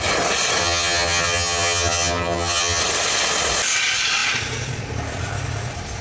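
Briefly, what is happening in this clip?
Oxy-fuel cutting torch hissing against the steel of a truck fifth wheel plate.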